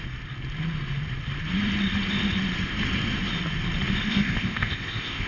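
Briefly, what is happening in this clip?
Wind rushing over a body-worn camera's microphone and the rumbling hiss of riding down a snowy slope, with a wavering low hum from the ride.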